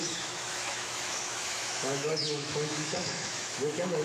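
Steady hiss of 1/8-scale electric RC off-road buggies running on an indoor dirt track, with a brief high falling whine a little past halfway. Voices talk over it in the second half.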